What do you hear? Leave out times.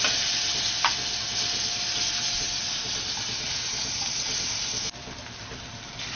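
Green masala paste of ginger, garlic, green chilli and coriander sizzling as it roasts in hot oil in a steel kadhai, stirred with metal tongs, with a few clicks of metal on the pan.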